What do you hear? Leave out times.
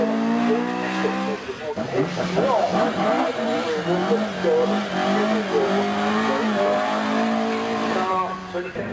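Race-prepared saloon car engines revving hard and accelerating away from a sprint start line, the pitch climbing and dropping again and again through gear changes.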